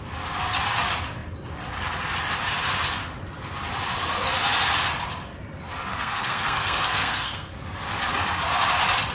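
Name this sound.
RC car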